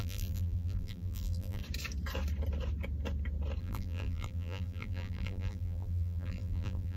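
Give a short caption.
A person quietly chewing a mouthful of fried potato wedges, with small irregular crunches.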